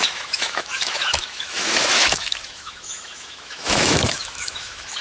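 Outdoor ambience with birds chirping, broken by two short rushing noises about two seconds apart.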